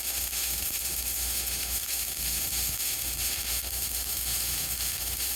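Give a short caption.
Stick-welding arc from a 1/8-inch 7018 electrode (Lincoln Excalibur) at about 126 amps, laying a bead on steel angle clips: a steady, dense crackling hiss with no break.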